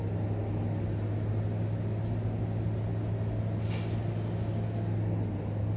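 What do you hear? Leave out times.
Scania K230UB bus running on the road, heard from inside the cabin: a steady low engine and drivetrain drone whose pitch steps a few times as the bus changes speed.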